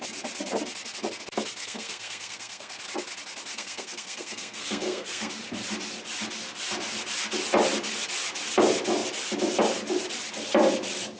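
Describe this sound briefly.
Hand block-sanding of cured body filler on a steel fender patch: sandpaper on a sanding block rasping in rapid back-and-forth strokes.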